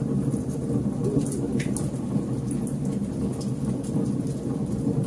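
Wood fire burning: many small, sharp crackles and snaps at irregular intervals over a steady low rush, with one slightly louder pop about one and a half seconds in.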